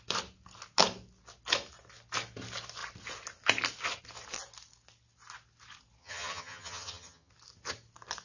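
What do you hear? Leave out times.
Hands kneading and squeezing a large lump of clear slime mixed with foam beads, making dense, irregular sticky crackles and squelches with a few brief quieter pauses.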